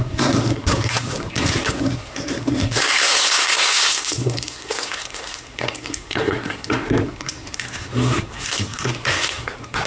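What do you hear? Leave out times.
Gold foil biscuit wrapper crinkling and rustling as biscuits are tipped out of it into a plastic container.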